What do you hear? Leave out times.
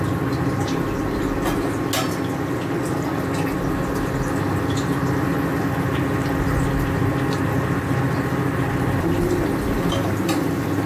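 Breaded chicken cutlets deep-frying in hot oil, a steady sizzle.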